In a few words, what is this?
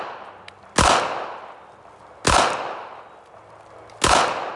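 pistol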